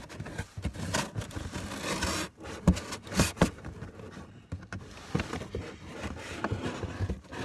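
Scraping, rubbing and knocking against the inside of a closed box as someone shifts about and pushes at its flaps, with a cluster of louder knocks about two and a half to three and a half seconds in.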